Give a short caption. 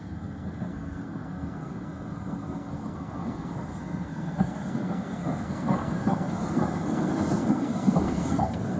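A train of vintage railway carriages rolling past at low speed, its wheels clicking over the rail joints.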